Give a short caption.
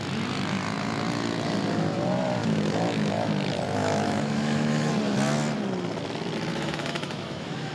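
Small 110cc four-stroke auto-clutch dirt bikes racing on a motocross track, their engines revving up and down in long rising and falling sweeps, with voices in the background.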